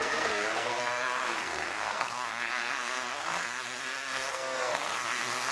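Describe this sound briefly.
Pro hillclimb motorcycle engine at full throttle up a steep dirt hill, its pitch swinging up and down again and again as the throttle is worked.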